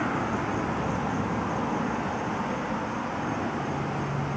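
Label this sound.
background noise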